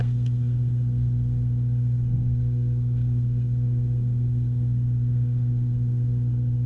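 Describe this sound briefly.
Steady low electrical mains hum on an interview-room recording.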